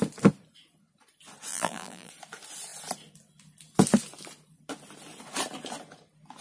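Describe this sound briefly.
Small cardboard box being opened by hand: a seal sticker peeled off and the lid and flaps scraping and rustling.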